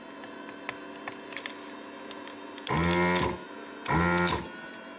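A ZD-8915 desoldering station's vacuum pump running in two short bursts of about half a second each, about three seconds in and again a second later, sucking molten solder off circuit-board pins. A few faint clicks come before the first burst.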